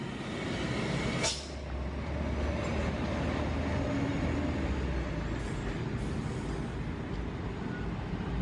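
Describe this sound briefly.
Heavy trucks' diesel engines running loud and steady, with road traffic, on a steep climb.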